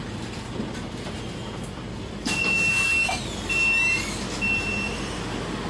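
Scania K320 articulated bus's diesel engine running low and steady, heard from the driver's cab. Near the middle a short rush of noise is followed by three high beeps about a second apart.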